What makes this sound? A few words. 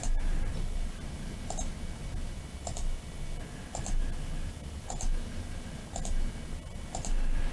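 computer mouse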